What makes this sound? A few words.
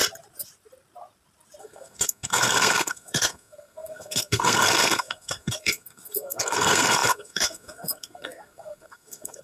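sewing machine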